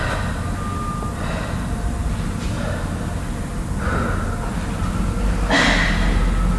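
A person breathing hard during a workout, with a sharp, noisy breath about five and a half seconds in, over a low rumble of gym room noise.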